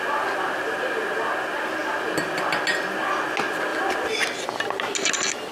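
Light clicks and taps of a plastic scoop and lid on a jar of powdered greens supplement as it is spooned into a glass of juice, with a quick cluster of clicks near the end. A faint steady high whine runs underneath and stops about three-quarters of the way through.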